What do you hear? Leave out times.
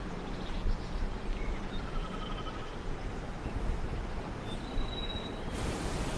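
Wind and surf noise on an open beach: a steady rushing hiss that fades in.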